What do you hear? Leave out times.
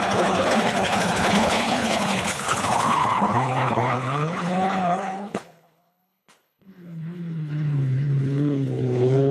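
Rally car engines at racing revs: a Peugeot 206 rally car's engine, the revs falling and rising as it brakes into a hairpin and accelerates out.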